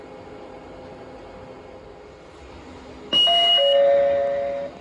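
JR West Techsia SG70 simple IC card gate reader sounding its error chime about three seconds in: a brief high tone with two falling notes, lasting about a second and a half. The chime marks the card being rejected on the exit side right after entering, an exit-at-boarding-station error.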